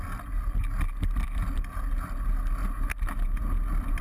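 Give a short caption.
Steady wind and road rumble on a bicycle-mounted camera riding in city traffic, with the noise of cars driving alongside.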